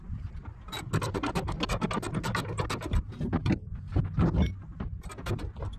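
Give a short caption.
Scissor jack being cranked by hand with a long handle, its screw and steel arms scraping and clicking rapidly as it is wound.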